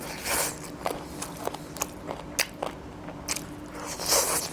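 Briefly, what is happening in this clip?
Close-miked eating: a person biting and chewing chicken from a curry, with many short clicking mouth sounds and a few louder bites. A faint steady low hum runs underneath.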